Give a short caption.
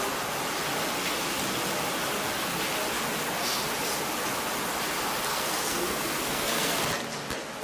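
A loud, steady hiss with faint, indistinct voices underneath.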